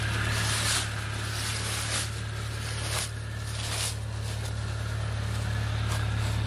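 Dry leaves crackling and rustling in several short bursts as they are pulled out of a UAZ Hunter's grille by hand, over the steady hum of the vehicle's idling engine.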